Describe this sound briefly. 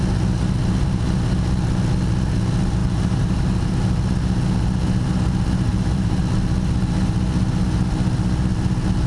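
Ford Tri-Motor's three radial engines and propellers running steadily at cruise, heard from inside the cockpit as an even, unbroken drone.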